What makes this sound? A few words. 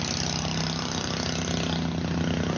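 engine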